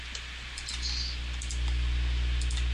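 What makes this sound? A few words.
computer mouse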